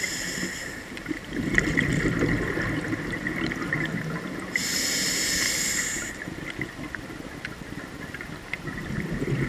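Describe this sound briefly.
Scuba diver breathing through a regulator: a hiss on each inhale.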